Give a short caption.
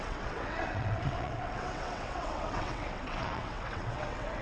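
Ice hockey play: a handful of sharp cracks of sticks and puck striking.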